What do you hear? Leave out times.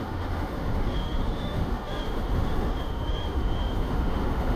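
Motorcycle riding along a paved road, heard from the rider's helmet camera: loud wind rumble on the microphone over the engine.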